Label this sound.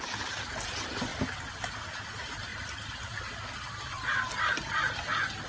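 bird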